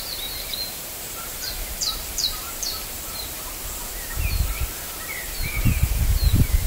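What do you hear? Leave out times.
Small birds calling in the scrub.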